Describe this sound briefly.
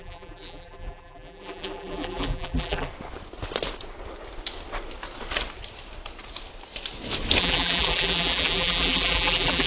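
A spruce log sliding down a forest slope through cut branches and brush.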